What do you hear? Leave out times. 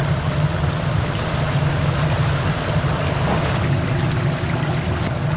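Kitchen cooking sounds.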